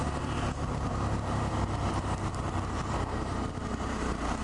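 Honda Monkey 125's air-cooled 125cc single-cylinder engine running steadily on the move, with wind and road rush on the microphone.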